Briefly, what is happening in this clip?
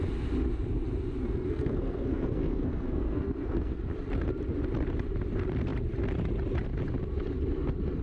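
Wind buffeting a camera microphone on a bicycle ridden at race speed: a loud, steady low rumble.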